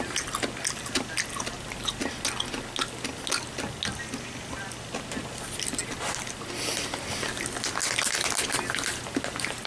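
A person chewing food with the mouth close to the microphone: soft, scattered mouth clicks and smacks, with a denser flurry of sharper clicks about seven and a half seconds in.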